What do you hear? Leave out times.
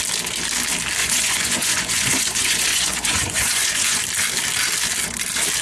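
Clear plastic food bag crinkling and rustling continuously as hands knead and squeeze raw chicken breast and oil inside it.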